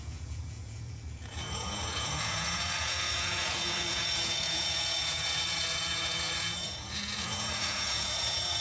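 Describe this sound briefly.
Small hand-held rotary grinder running, its bit grinding inside the ports of a motorcycle cylinder being ported.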